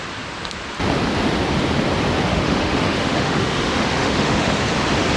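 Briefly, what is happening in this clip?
A creek's water rushing over rocks.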